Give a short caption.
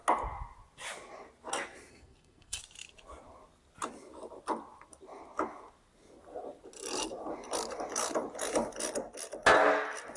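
Hand wrench ratcheting in short runs of clicks as bolts are turned on a hydraulic crane cylinder during reassembly.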